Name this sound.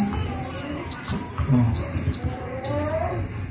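pigeon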